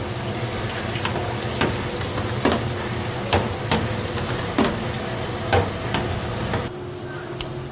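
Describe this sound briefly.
Battered pork ribs deep-frying in a commercial fryer, a steady sizzle of hot oil.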